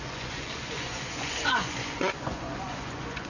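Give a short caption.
A passenger climbing out of a parked car through the open door, over a steady low hum.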